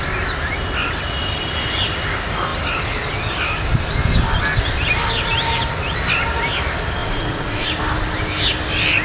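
Many small birds chirping and calling at once, with a busy run of short rising-and-falling calls in the middle, over a steady low rumble.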